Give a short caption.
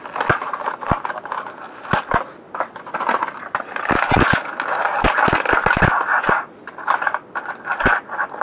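Cardboard box and clear plastic wrapping of a fidget cube being handled and torn open.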